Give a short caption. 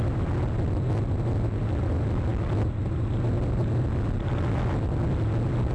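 Steady low rumble with no breaks, even in level and strongest in the bass.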